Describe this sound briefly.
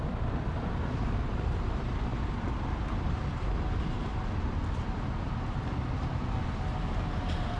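Street ambience with a steady low rumble of traffic and a few faint clicks.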